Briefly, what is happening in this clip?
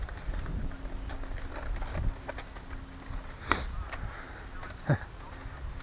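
Footsteps on grass and handling knocks on a hand-held camera while walking.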